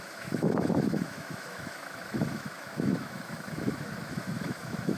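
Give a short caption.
Indistinct, muffled voices in short irregular bursts over a faint steady hiss.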